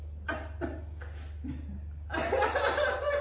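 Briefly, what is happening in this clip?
A man laughing helplessly in two fits of rapid, rhythmic ha-ha pulses, with a sharp breath and a couple of short laughs in the lull between them: laughter from a condition of extreme ticklishness.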